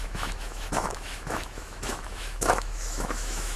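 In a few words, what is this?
footsteps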